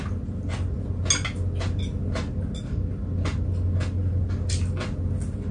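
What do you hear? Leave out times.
Metal chopsticks clicking and scraping against plates and bowls, with chewing, over a steady low hum.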